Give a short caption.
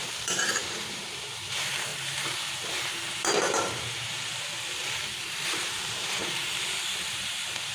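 Boiled sweet corn kernels sizzling in a hot steel kadhai while a metal spatula stirs them, the leftover water cooking off. A sharp clink or scrape of the spatula against the pan now and then.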